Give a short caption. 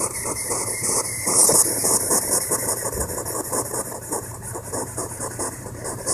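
African pygmy hedgehog chewing mealworms up close: a fast run of small wet crunching and smacking clicks.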